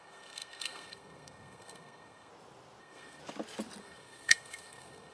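Garden fork working dry soil while potatoes are dug up: a few scattered scrapes and sharp clicks of the metal tines, the loudest about two-thirds of the way through.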